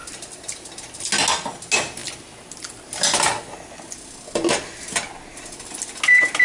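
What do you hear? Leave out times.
Cookware knocks and clinks as a ladle and a glass lid are handled on a metal soup pot.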